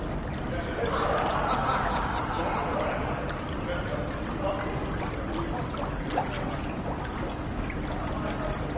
The Holy Brook behind the Library in Reading on cloudy Tuesday afternoon. Sony M10 Rode Videomic ProX
Reading, UK